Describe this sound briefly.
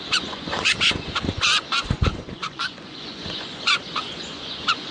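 Sharp, short bird call notes from small songbirds feeding on snow.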